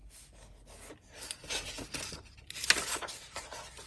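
Paper pages of a paperback coloring book rustling and swishing as they are turned by hand, with a sharper page swish about three seconds in.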